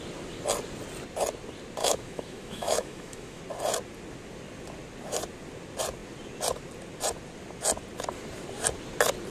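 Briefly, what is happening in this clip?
Large cleaver chopping shallots on a wooden board.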